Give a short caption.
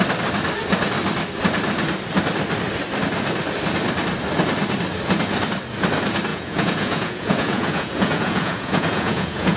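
Freight train of covered hopper cars crossing a railroad diamond at speed: the steel wheels pound over the crossing rails in a loud, steady, rapid clickety-clack, the impacts coming in evenly repeating groups as each car's trucks pass.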